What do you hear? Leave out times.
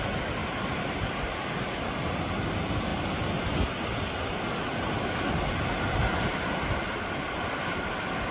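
Sea waves washing over shoreline rocks.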